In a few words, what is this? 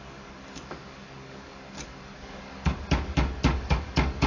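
hammer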